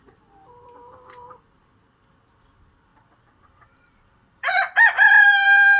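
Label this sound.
rooster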